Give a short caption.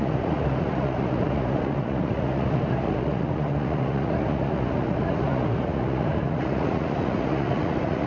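Steady jet airliner cabin noise: a constant low drone of engines and airflow that holds an even level throughout, heard during the descent.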